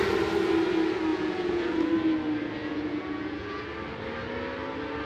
Scratchers Ln, West Kingsdown, Longfield, UK - British Superbikes 2005 ... FP1(contd) ...
British Superbikes 2005 ... free practice one(contd) ... the Desire Wilson stand ... one point stereo mic to minidisk ...